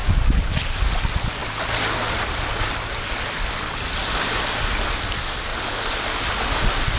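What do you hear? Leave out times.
Small waves lapping and washing onto a sandy, pebbly shore, a steady hiss that swells and eases.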